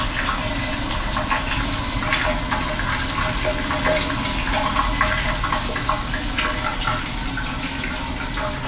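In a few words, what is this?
shower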